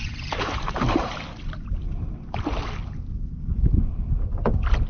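Water splashing and sloshing around a fishing kayak in several short bursts, the last two sharp ones near the end, over a steady low wind rumble on the microphone.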